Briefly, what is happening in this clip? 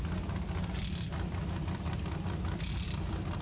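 Off-road race car's engine idling steadily.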